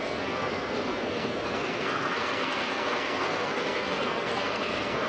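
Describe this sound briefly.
Passenger train running at speed, heard from inside a coach vestibule: a loud, steady rumble and rattle of wheels on the track.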